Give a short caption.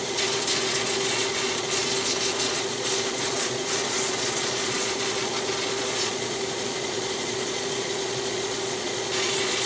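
Large drum sander running with a wooden piece pressed against the abrasive sleeve to rough in its shape, over the steady rush of a dust collector.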